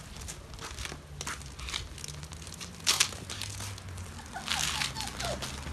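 Beagle puppies scampering on stone paving: scattered light clicks and rustles from their paws, with a sharper double click about three seconds in.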